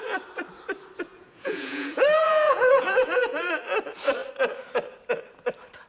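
A man sobbing and wailing: broken, gasping cries that rise and fall in pitch, with one longer held wail a little over one and a half seconds in.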